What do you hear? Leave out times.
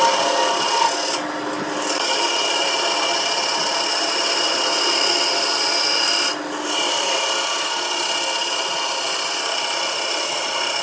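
Wood lathe spinning a layered blank while a turning tool cuts it.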